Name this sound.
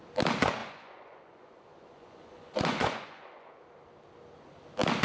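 pistol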